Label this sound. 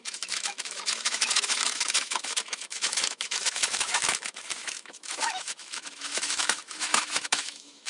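wrapping paper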